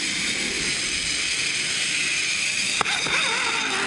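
Zipline trolley's pulley wheels running fast along the steel cable: a steady whirring hiss with a high whine, mixed with wind rushing past. A sharp click about three seconds in.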